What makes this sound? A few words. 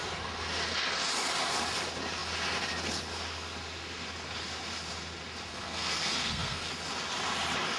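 outdoor ambience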